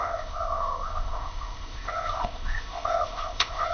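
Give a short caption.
A flock of snow geese calling overhead: many short, overlapping honks, one after another.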